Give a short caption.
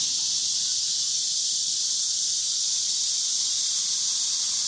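Korean horse cicadas (Cryptotympana dubia) singing in a steady chorus, a continuous high-pitched buzzing hiss.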